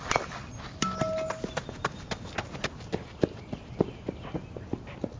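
A run of short, sharp clicks or taps, irregular and a few a second, with a brief steady tone about a second in.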